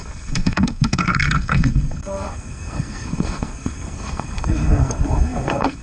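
A run of sharp knocks and rattles in the first two seconds as a landed bass is handled in a landing net on a fiberglass boat deck, followed by a man's voice near the end.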